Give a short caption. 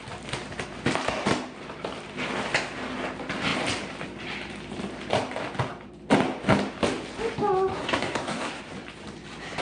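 Packing tape and cardboard being ripped open on a large taped box: an irregular run of tearing, ripping and crackling strokes.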